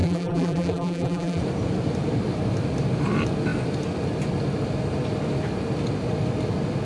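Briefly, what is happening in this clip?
Steady cabin roar of an Airbus A380 on approach: engine and airflow noise heard from inside the passenger cabin.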